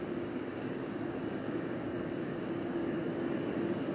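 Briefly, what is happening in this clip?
Jet engines of a UPS Boeing 747 freighter running as it taxis, a steady whooshing roar with a low hum.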